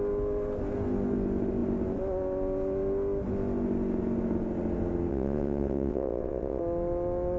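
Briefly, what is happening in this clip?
Kawasaki Z900's inline-four with an Arrow full-system exhaust under way, rising in pitch under throttle and dropping back again a dozen or so times as the rider accelerates and shifts or rolls off.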